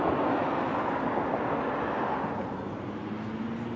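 Steady rushing noise of passing road traffic, easing off about two and a half seconds in.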